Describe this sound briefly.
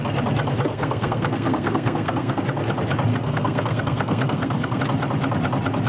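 Fortschritt RS09 tool-carrier tractor's diesel engine idling steadily, with an even, rapid knocking beat.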